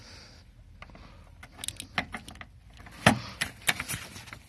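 Scattered metallic clicks and clinks of a hand tool on a screw, with one louder knock about three seconds in, as a bit driver is worked at a fastener that won't break loose.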